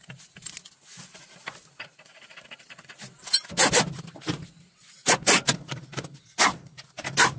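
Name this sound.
hand tools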